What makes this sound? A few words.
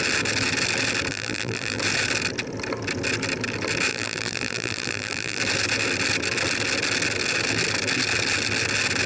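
bicycle ride noise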